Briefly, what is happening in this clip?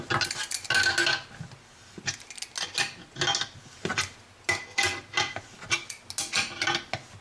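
Adjustable wrench clinking on the nut of a Greenlee 1½-inch knockout punch, turned stroke by stroke to draw the punch through the metal front panel: a long irregular run of sharp metallic clicks and clinks with short lulls.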